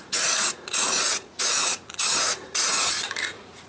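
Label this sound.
spray paint can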